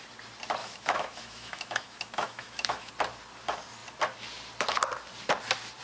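Dry-erase marker writing on a whiteboard: a quick series of short strokes as letters are written.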